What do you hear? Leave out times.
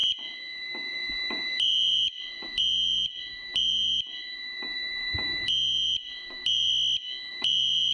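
Fire alarm horns on a demonstration board sounding together in alarm after a tripped photoelectric smoke detector. There is a pulsing tone in a repeating pattern, typical of the temporal code-3 setting, over a steady high tone, with regular sharp clicks.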